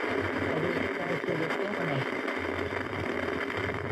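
Powered-on home theatre speaker giving out a steady hissing, rustling noise instead of clear sound, the fault it is in for repair.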